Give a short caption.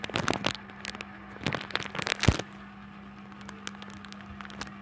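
Plastic mailer bag and clear plastic wrappers crinkling as they are handled and cut open with scissors, in several bursts of rustling. A steady low hum runs underneath.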